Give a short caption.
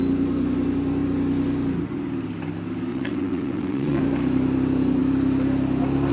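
Hyster forklift engine running steadily.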